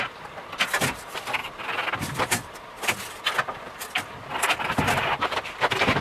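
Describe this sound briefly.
A plasterboard sheet being shifted and stood up against a metal stud frame: scraping and irregular light knocks.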